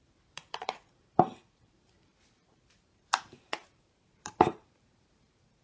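A metal spoon clinking and scraping against a plastic blender cup and a small glass dish while soft banana ice cream is scooped out. About seven short, sharp clicks come in small clusters, with quiet gaps between.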